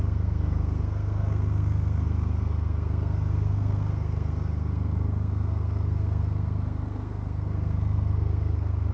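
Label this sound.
vehicle engine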